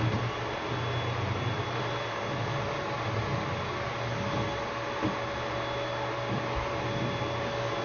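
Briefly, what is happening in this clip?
A vacuum cleaner running in the background.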